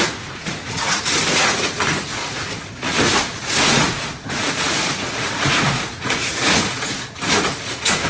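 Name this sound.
plastic wrap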